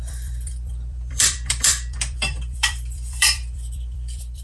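Scattered sharp clicks and taps, about seven of them, as a handheld gas torch head is fitted to its blue fuel cylinder and handled, over a steady low hum.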